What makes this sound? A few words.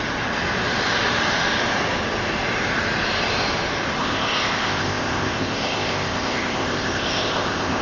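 jet engine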